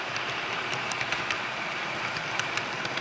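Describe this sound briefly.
Model train cars rolling along the track: a steady whirring rumble of wheels on rail.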